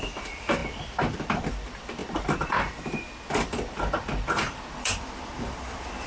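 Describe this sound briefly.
Irregular clicks and knocks of the chainsaw's bar, chain and plastic side cover being handled and fitted by hand on a workbench.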